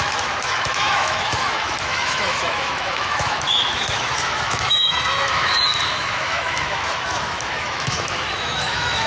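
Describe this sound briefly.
Volleyball being played in a large, echoing hall.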